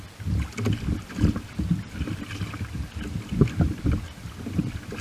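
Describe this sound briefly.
Small waves slapping and sloshing against a kayak's hull right by the microphone, in uneven low thuds, with some wind on the microphone.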